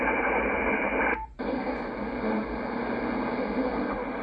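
Shortwave static from a Yaesu FTdx10 transceiver's speaker as it is tuned across the 19-metre band: a steady hiss. About one and a half seconds in, the hiss cuts out for a moment as the receiver switches to a wider filter, then comes back wider and hissier.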